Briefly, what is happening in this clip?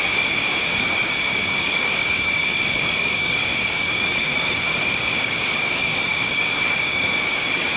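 Jet engine whine from a Dassault Rafale fighter on the ramp: a steady high whine over a rushing hiss.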